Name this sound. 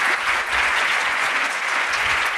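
audience applause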